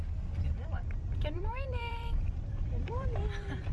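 Steady low road and engine rumble inside a moving car's cabin. A voice rises briefly over it twice, once about one and a half seconds in and again near the end.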